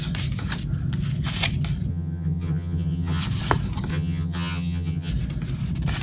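1986 Topps baseball cards being thumbed through by hand and slid one by one off a stack: a run of light cardboard scrapes and soft clicks over a low steady hum.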